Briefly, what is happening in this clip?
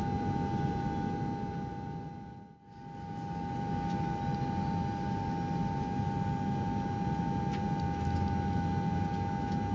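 Airliner cabin noise heard from a window seat: a steady low rumble with a steady high hum from the engines.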